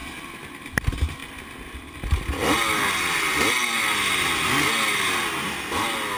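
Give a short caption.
1978 Husqvarna CR390's two-stroke single-cylinder engine being ridden hard, its pitch rising and falling over and over with throttle and gear changes.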